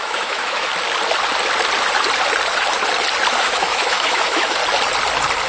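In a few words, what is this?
water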